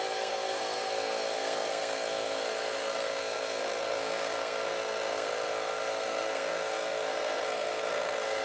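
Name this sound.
air compressor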